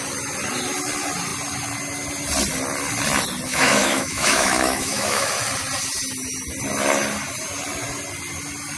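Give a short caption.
KDS Agile 5.5 electric radio-controlled helicopter flying overhead: a steady high motor and rotor whine that bends up and down in pitch as it manoeuvres.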